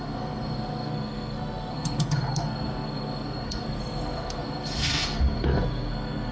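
Computer keyboard keys and mouse buttons clicking: a quick run of four clicks about two seconds in, a few single clicks after, a short hiss, and a louder knock near the end, over a faint steady hum.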